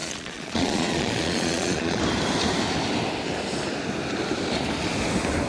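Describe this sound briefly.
Clicks and knocks of close hand-handling.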